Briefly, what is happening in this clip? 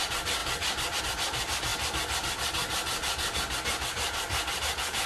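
Sandpaper wrapped on a flat wooden sanding block, rubbed by hand back and forth along the grain of a wooden board.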